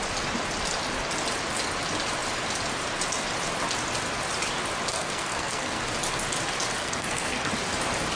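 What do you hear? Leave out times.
Heavy rain falling: a steady hiss with many separate drops pattering.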